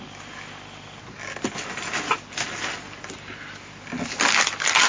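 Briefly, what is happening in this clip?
Paper and card being handled on a desk.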